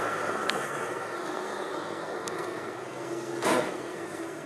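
Demolition machinery running steadily at a factory demolition site. There is a sharp crash about three and a half seconds in and a shorter one near the end.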